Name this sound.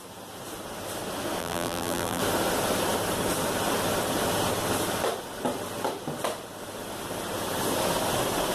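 factory machinery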